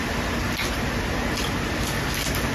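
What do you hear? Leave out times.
Close-up mouth sounds of chewing a Flamin' Hot Cheetos-crusted boudin ball: scattered soft crunches and clicks.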